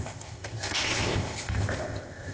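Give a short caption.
Plastic clicks and scraping as a laptop battery is unlatched and slid out of its bay.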